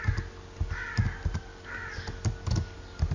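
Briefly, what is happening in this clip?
Computer keyboard keys clicking as text is typed.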